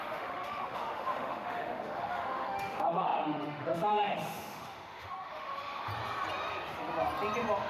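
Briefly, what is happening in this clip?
Crowd of spectators in a large gymnasium shouting and chattering over each other during play, with a basketball being dribbled on the hardwood court. The voices echo in the hall.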